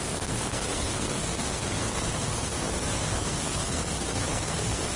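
Smashed beef burger patties sizzling on a hot flat-top griddle: a steady, even hiss.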